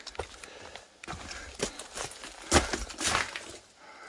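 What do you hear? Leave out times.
Footsteps of a person walking over grass and dry pine-forest floor: irregular, light crunching and scuffing steps, a few louder than the rest.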